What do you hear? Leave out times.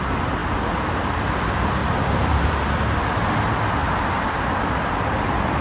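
Road traffic on a multi-lane city road.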